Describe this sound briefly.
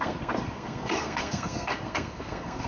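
Passenger train running on rails, a steady rumble of wheels on track with frequent short clacks as the wheels pass over rail joints.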